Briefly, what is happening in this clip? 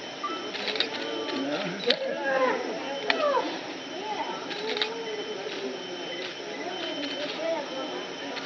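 Indistinct chatter of a crowd of onlookers, with a few sharp clicks scattered through.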